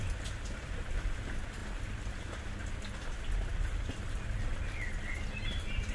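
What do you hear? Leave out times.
Steady rain falling on a roof.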